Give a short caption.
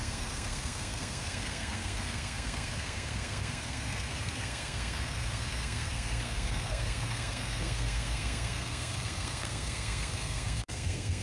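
Water from the Ross Fountain's spouts splashing steadily into its stone basin.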